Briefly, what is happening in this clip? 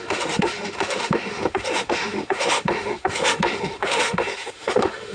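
Long, thin wooden rolling pin rolling dough out on a round wooden board.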